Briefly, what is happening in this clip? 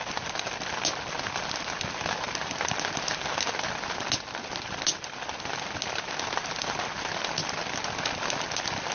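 Steady rain pattering.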